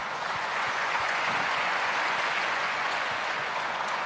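Audience applauding, an even spread of many hands clapping that builds up in the first second and eases slightly near the end.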